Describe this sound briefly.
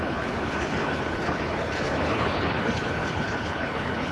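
Freight train of enclosed auto-rack cars rolling past, its wheels rumbling and clicking over the rails.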